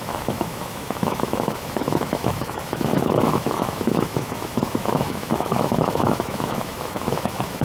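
Footsteps on a wet paved path, with an uneven patter of rain drops: irregular light taps that bunch together more thickly twice in the middle.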